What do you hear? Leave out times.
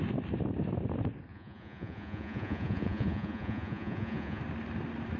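Portable rice thresher running steadily, its small engine and spinning drum making a loud hum whose pitch wavers a little.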